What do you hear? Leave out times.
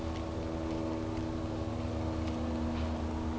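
A vehicle engine running steadily close to the microphone, with a low rumble and a few light clicks.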